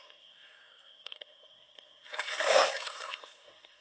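Brief water splash about two seconds in as a released walleye kicks free of the hand and swims off, after a near-silent start.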